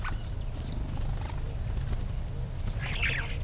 Luttons, UK - starlings on bird feeders ...
starlings on bird feeders ... open lavalier mic clipped to bush ... recorded in mono ... calls from collared dove ... blackbird ... dunnock ... greenfinch ... some background noise ...